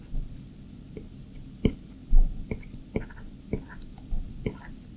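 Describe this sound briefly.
A drawing stylus tapping on an iPad Pro's glass screen.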